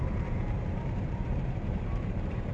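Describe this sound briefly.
Steady road and engine noise from inside a car cruising at highway speed: a dense, even rumble strongest in the low end.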